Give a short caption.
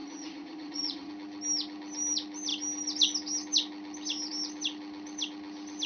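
Baby chicks peeping.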